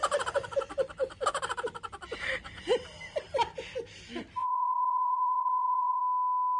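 A woman laughing in quick, repeated bursts. About four and a half seconds in, the laughter cuts off abruptly and is replaced by a steady, high test-tone beep, the kind that accompanies TV colour bars.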